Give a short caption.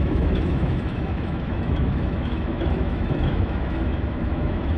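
London Underground S8 Stock train heard from inside the carriage as it pulls away and gathers speed.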